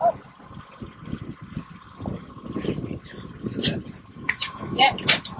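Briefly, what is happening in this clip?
Boat motor running at trolling speed with a faint steady whine, under uneven wind rumble on the microphone and a few light clicks.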